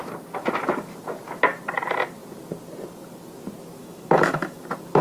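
Plastic kitchen containers and a measuring cup being handled, clinking and knocking, with a lid taken off a plastic storage container. Light clatter comes early, then sharper clacks about four seconds in and twice near the end.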